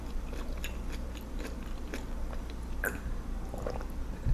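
Sips and swallows of water from a plastic water bottle, heard close up as a scatter of small wet mouth clicks, the strongest about three seconds in.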